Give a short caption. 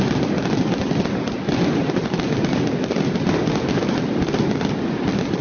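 Fireworks display going off in a dense, continuous barrage of rapid bangs and crackling, with no pause.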